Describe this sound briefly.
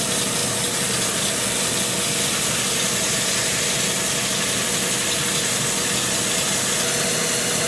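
Bandsaw running with its blade cutting lengthwise through a moss-covered log, splitting it through the pith: a loud, steady cutting noise over a faint steady hum.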